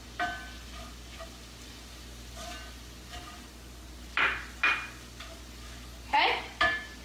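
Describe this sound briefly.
A spoon stirring a meat mixture in a pan on the stove: light clinks and scrapes against the pan, each with a short ring.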